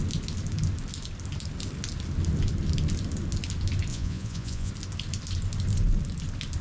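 Distant thunder rumbling low and long, building and loudest about five and a half seconds in. It arrives long after the lightning flash, so the strike is far off. Steady rain falls throughout, with many separate drop ticks.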